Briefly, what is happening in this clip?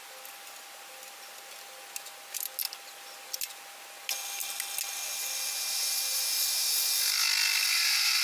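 Small metal lathe running with a steady whine while its tool cuts aluminium in stop-and-start passes, with scattered sharp clicks.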